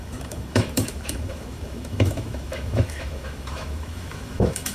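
Irregular clicks and knocks of a phone clip mount being screwed onto a flexible tripod's ball head, with about half a dozen separate clicks and the loudest knock near the end.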